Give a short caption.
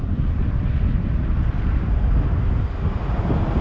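Wind buffeting the camera microphone, a heavy steady rumble.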